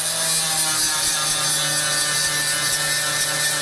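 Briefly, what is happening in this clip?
Electric angle grinder with an abrasive wheel running at full speed and grinding into sheet steel: a steady motor whine under a harsh grinding hiss, the pitch sagging slightly now and then as the wheel bears on the metal. It is grinding a spot weld down until it is weak enough for the panel to come off.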